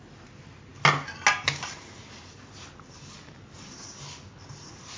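Three sharp knocks about a second in as a plastic bowl of curd is knocked against a stainless steel mixing bowl, followed by the soft rustle of hands working the curd into crumbly flour in the steel bowl.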